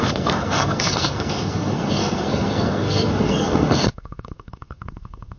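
Outdoor river ambience: rushing water noise with a few short bird chirps. About four seconds in there is a splash-like thump as the microphone goes under the water, and the sound turns muffled and much quieter, with a fast run of faint clicks.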